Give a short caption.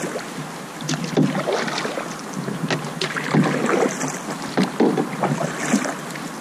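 Canoe paddle strokes in calm lake water.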